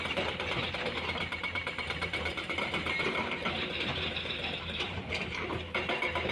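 Heavy diesel engines of Komatsu hydraulic excavators and a dump truck running steadily under load, with a fast, even clatter over a low hum.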